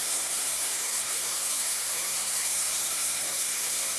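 Aerosol can of spray adhesive spraying in a steady, unbroken hiss as glue is coated over a hardboard door panel.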